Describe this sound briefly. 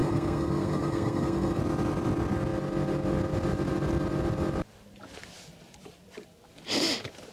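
Outboard motor running steadily at speed, the boat planing.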